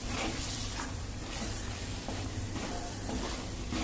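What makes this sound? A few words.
stirring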